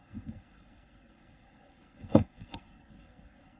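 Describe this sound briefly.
Computer mouse clicking in short pairs of clicks, a few times.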